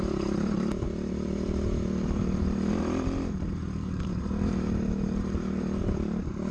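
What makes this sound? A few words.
engine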